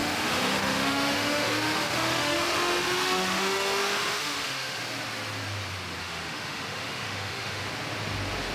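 Chevy Silverado's stock 4.8-litre LS V8 at wide-open throttle on a chassis dyno, its revs climbing steadily for about four and a half seconds; then the throttle closes and the engine and rollers wind down with falling revs.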